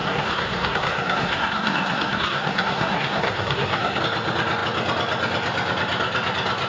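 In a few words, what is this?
motorcycle engine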